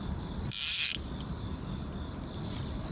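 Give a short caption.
Steady high-pitched chorus of insects in the grass, such as crickets.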